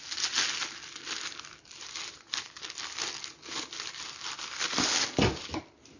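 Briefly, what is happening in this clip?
Thin plastic wrapping bag crinkling and rustling in irregular bursts as a small plastic projector light is pulled out of it and out of its cardboard box.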